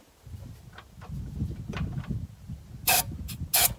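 A spray can hissing in two short bursts near the end, over a low uneven rumble.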